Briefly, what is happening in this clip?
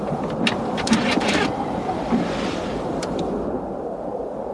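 Steady drone of a single-engine light aircraft heard from inside its cabin.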